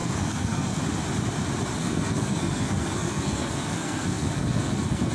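River water rushing over a low weir, a steady roar mixed with wind buffeting the microphone; it cuts off suddenly near the end.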